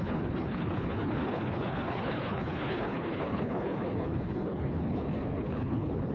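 Four Blue Angels F/A-18 Hornets taking off together in formation, their twin jet engines in afterburner: loud, steady jet engine noise.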